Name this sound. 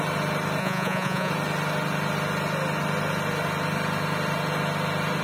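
tractor engine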